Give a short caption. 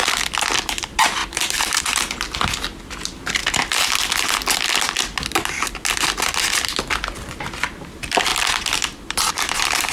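Plastic wrappers of 2020 Panini Mosaic Football cello packs crinkling in irregular bursts as they are handled and snipped with scissors.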